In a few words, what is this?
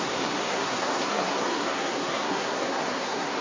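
wind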